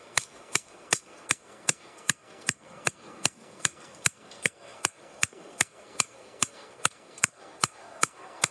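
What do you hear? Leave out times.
Hammer striking a metal trap stake, driving it into the ground.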